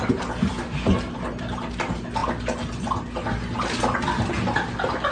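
A puppy splashing and lapping water in a toilet bowl, in small irregular splashes.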